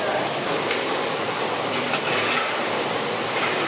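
Long metal spatula scraping and knocking against a large aluminium cooking pot as mutton and sliced onions are stirred, over a steady hiss of frying in oil.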